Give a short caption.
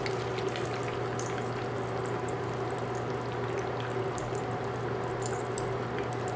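Meat turnovers frying in a skillet of hot oil: a steady sizzle with scattered small crackles and pops. A faint steady hum runs underneath.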